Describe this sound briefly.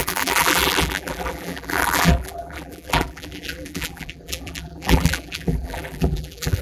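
Utility knife slicing through a foam pool noodle.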